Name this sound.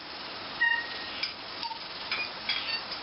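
ambience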